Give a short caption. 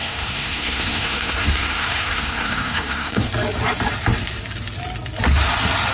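Food sizzling in a pan.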